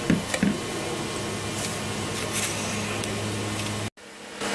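A steady low machine hum over a background hiss, with a few faint clicks. It drops out for a moment near the end.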